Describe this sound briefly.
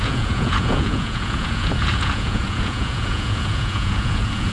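Steady wind rush buffeting the microphone and tyre rumble from a road bicycle riding along a paved road.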